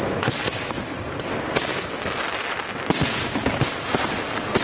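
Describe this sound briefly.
Fireworks display.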